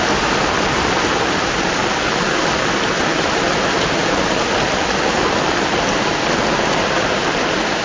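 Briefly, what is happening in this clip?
Heavy downpour falling steadily: a dense, even hiss of rain.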